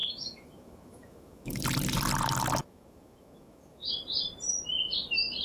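Water pouring in a short splashing rush of about a second, starting about one and a half seconds in. From about four seconds, birds chirp in quick, short, high calls.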